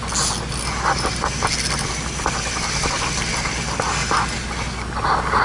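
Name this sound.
fishing reel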